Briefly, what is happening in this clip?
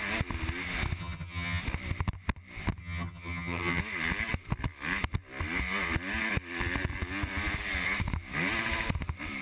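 Motocross dirt bike engine under hard riding, its pitch climbing and falling again and again with throttle and gear changes. Wind buffets the helmet-mounted camera throughout.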